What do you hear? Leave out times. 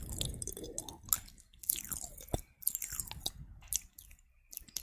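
Close-miked ASMR mouth sounds: a dense, uneven run of wet clicks, smacks and pops, with a few louder low swells in between.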